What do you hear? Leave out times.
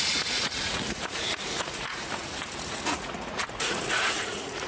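Electric motor of a 1:10 HSP Flying Fish RC drift car whining as it speeds up and slows.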